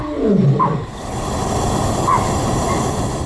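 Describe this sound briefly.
Asiatic lion roaring.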